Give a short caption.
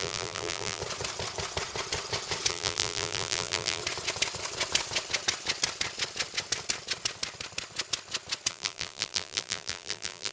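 A Lister A and a Lister D, two single-cylinder stationary engines, running together: a rapid, steady, ticking beat of firing strokes.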